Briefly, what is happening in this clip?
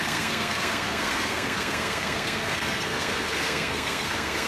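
Fully automatic horizontal hydraulic baling press running: a steady mechanical drone from its hydraulic power unit and drive motor, with several held hums.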